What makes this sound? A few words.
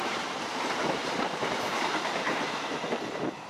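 passenger train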